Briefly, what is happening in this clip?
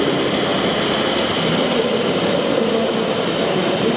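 Steady mechanical whirring of RC scale model construction machines running, with a faint high whine over it.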